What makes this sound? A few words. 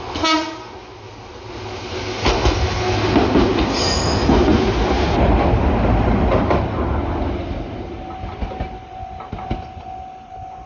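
train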